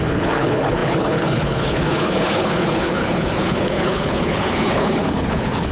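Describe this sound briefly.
Airplane flying overhead: a loud, steady engine rumble.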